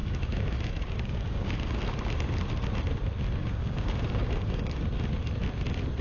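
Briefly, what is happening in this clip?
Wind buffeting the microphone of a handlebar-mounted action camera on an electric mountain bike ridden along a dirt forest track, over a steady rumble from the tyres and frame, with scattered small clicks and rattles.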